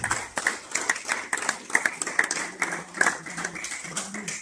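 A group of people clapping their hands, a scattered round of applause with many separate claps.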